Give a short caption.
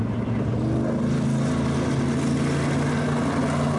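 Sprint car's V8 engine running laps on a dirt oval, heard from trackside. The engine note repeatedly climbs as the car accelerates and falls back as it eases off.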